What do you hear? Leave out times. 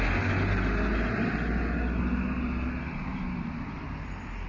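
Road traffic going by on a street: vehicle engine and tyre noise that swells and fades several times as cars pass, over a steady low rumble.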